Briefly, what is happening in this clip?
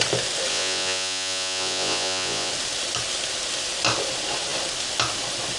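A spatula scrambling an egg in a pan of frying cabbage and ground chicken.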